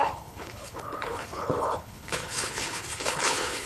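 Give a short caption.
Laying hens clucking.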